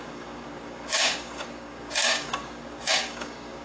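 Ratchet clicker snapping over the teeth of a 100-tooth saw blade used as an indexing wheel on a lathe spindle, as the spindle is turned by hand one tooth at a time: three sharp metallic clicks about a second apart, the steel blade ringing briefly after each.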